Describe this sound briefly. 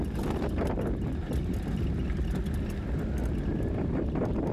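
Off-road vehicle driving over a rocky gravel track: a steady low rumble of engine and tyres, with many small clicks and crackles of stones under the wheels, and wind on the microphone.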